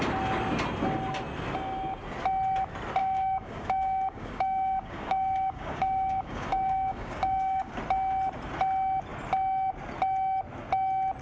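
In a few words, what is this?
level crossing alarm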